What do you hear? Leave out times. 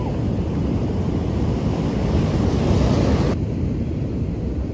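Surf breaking and washing up a sandy beach: a steady rush of waves, with wind on the microphone.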